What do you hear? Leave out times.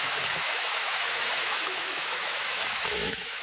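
Small waterfall splashing onto wet rocks.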